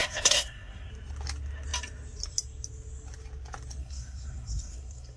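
Small clicks and taps of paper craft pieces being handled and shifted: a quick cluster of clicks in the first half second, then a few faint scattered ticks.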